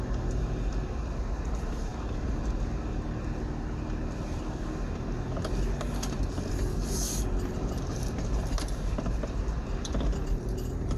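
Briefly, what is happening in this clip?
Heard from inside the cabin, a 2005 Toyota Prado Landcruiser is driving slowly over a rough dirt forest track. The engine and tyres give a low rumble, and loose things in the cabin knock and rattle over the bumps.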